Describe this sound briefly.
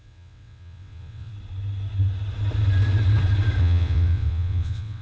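Diesel-electric locomotive passing close by on the track.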